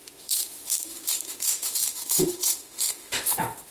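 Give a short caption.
Bites into a rolled tortilla chip and crunches it while chewing.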